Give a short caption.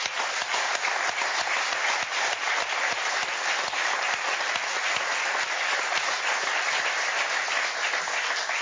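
Studio audience applauding.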